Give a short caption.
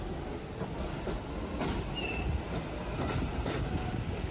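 New York City subway train running past with a steady low rumble, its wheels clacking sharply over rail joints several times and giving a brief squeal.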